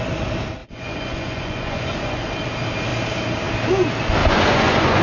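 Jet-powered semi truck's jet engines running with afterburner flames, a steady rush with a high whine on top. The sound cuts out briefly just under a second in, then grows louder from about four seconds in.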